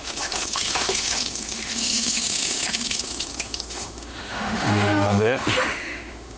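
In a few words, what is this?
wet towel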